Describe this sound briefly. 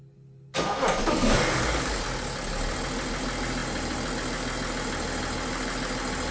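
BMW M57 straight-six turbo-diesel starting on its first start after the swirl flaps were removed and blanked and the intake manifold refitted.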